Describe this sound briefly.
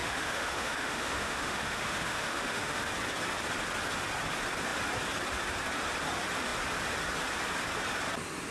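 Waterfall pouring into a rock pool: a loud, steady rush of falling water.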